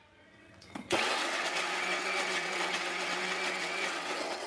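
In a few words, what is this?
mixer grinder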